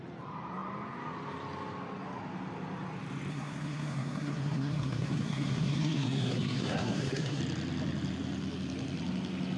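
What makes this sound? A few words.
car engine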